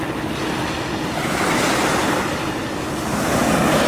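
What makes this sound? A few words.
ocean waves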